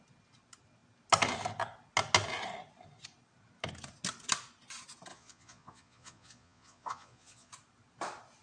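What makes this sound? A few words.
plastic container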